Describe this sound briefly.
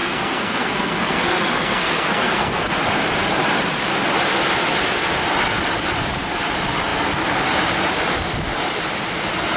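Wind buffeting the microphone over waves washing on a beach, a steady rushing noise.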